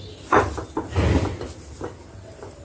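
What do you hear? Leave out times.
Hands mixing a wet mixture of chopped onion, herbs and spices in a ceramic bowl and pressing a courgette into it: faint rustling and squishing with a few light clicks against the bowl.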